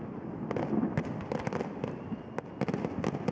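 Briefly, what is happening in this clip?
Fireworks display: aerial shells bursting in a near-continuous string of bangs and crackles, with several denser volleys.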